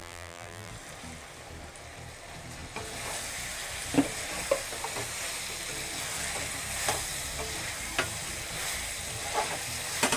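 Chicken pieces with ginger-garlic paste, charred tomatoes and green chillies sizzling in oil in a kadhai, growing louder from about two and a half seconds in as they are stirred. A metal slotted spoon scrapes and knocks against the pan several times.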